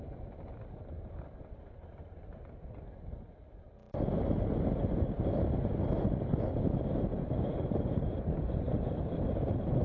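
Kawasaki Versys motorcycle riding noise: engine and wind rumble on the camera's microphone, moderate at low speed. About four seconds in, an abrupt cut to much louder wind and engine noise at road speed.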